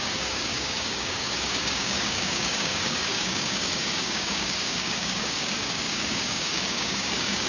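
Waterfall in heavy flow, its water falling close by onto rocks and a pool: a steady, unbroken rush and splash of water.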